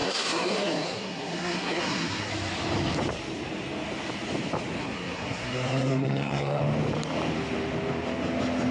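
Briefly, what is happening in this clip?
NJ Transit ALP-46 electric locomotive and its double-deck coaches passing close by at speed.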